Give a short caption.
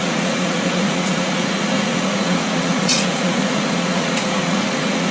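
Steady whirr and hum of a preheated Ninja Foodi XL Grill's fan running.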